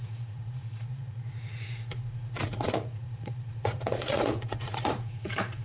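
Trading card handled with plastic sleeves and holders on a table: rustling plastic and several sharp clicks from about two and a half seconds in, loudest near the middle, over a steady low hum.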